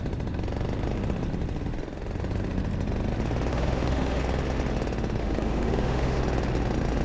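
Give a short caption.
Paramotor two-stroke engine and propeller running in flight, with a rush of air past the microphone.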